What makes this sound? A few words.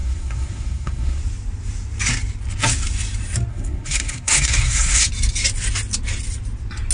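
foam block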